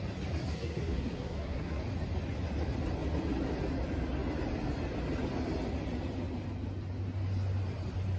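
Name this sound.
freight train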